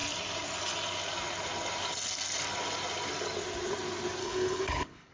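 Kitchen tap running water into a stainless steel pot, filling it for boiling. The flow stops about four and a half seconds in with a single sharp knock, the loudest sound.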